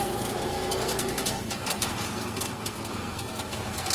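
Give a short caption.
Auto-rickshaw ride heard from inside the passenger compartment: its small engine runs with a steady low drone, mixed with the noise of surrounding street traffic and frequent sharp clicks and rattles.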